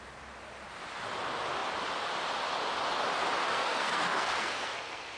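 Ocean surf: one wave swells up over a few seconds, crests and breaks about two-thirds of the way through, then draws back.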